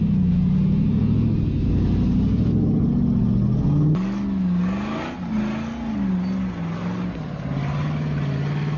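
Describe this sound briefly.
The Jeep CJ rock crawler's 6.0-litre LS LQ9 V8 engine is revving up and down under load as the Jeep climbs over rocks on 49-inch tyres. The pitch rises and falls with the throttle.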